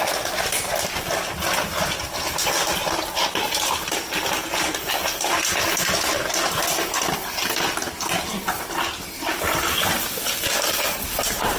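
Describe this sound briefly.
Golden retrievers eating dry kibble from stainless steel bowls: steady, irregular crunching and clicking of food against metal.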